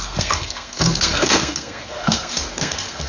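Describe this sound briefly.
Two puppies, a cockapoo and a French bulldog–pug cross, play-wrestling: irregular scuffling, with claws clicking and scrabbling on a wooden floor.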